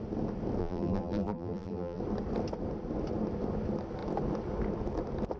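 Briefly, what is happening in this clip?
Wind rushing over the microphone of a bicycle-mounted camera at racing speed, with tyres rolling on the asphalt and the bikes of a tight pack of racing cyclists around it: a steady rumble.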